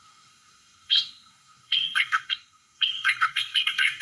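Caged decoy bulbul (merbah lekir) singing: one sharp note about a second in, then a short burst of quick chattering notes and a longer, livelier phrase near the end.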